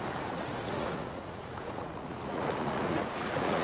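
Rushing ocean surf: a steady wash of waves that eases off in the middle and swells again near the end.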